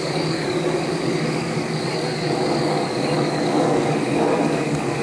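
Steady night-time outdoor background: a constant low hum with a thin, high-pitched tone over it that drops out briefly about half a second in.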